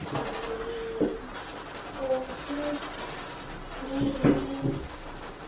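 Felt-tip marker pen rubbing back and forth along the chipped laminate edge of a shelf unit, touching up the chips. Faint voices are heard in the background.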